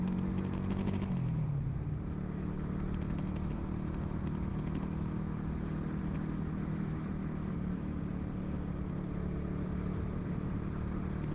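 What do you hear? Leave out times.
Motorcycle engine running while riding.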